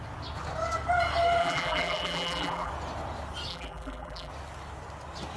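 A rooster crows once, a single call starting about half a second in and lasting about two seconds, falling in pitch at the end, over a steady low rumble.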